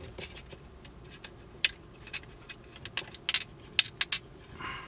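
Irregular sharp clicks and small rattles as a stiff car wiring connector is wiggled and pried loose from the shifter trim piece with a plastic pry tool, with a brief scrape near the end.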